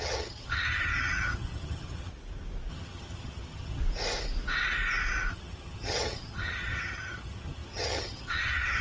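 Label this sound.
animal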